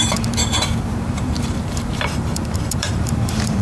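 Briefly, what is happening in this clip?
Steel seat-lift bracket and hardware clinking and knocking against a truck seat's metal mounting plate as it is worked into place by hand, a string of scattered sharp clicks over a low steady hum.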